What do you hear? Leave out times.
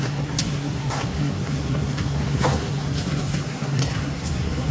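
Baby macaques chewing and smacking on cooked chicken wing meat: scattered small wet clicks and lip smacks over a steady low hum.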